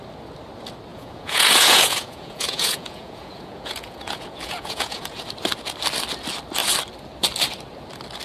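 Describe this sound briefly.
Dry leaf litter and twigs crackling and rustling under a hand as a mushroom is grasped and pulled from the forest floor.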